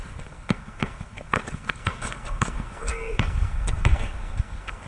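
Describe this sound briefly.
Basketball bouncing on an outdoor hard court during one-on-one play: sharp, irregular dribble thuds with sneaker steps, and a few short calls from the players.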